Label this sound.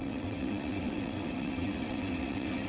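metal lathe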